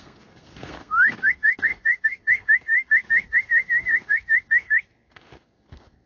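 A person whistling a fast run of short, rising notes, about four a second, for some four seconds, then stopping.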